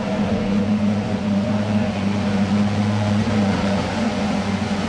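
A racing car engine droning at a steady, unchanging pitch.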